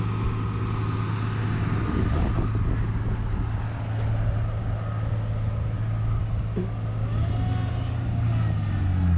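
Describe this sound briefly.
Four-wheel-drive engines running as a bogged Toyota LandCruiser 80 Series is snatch-strapped backwards out of a deep mud rut. The engine note holds steady.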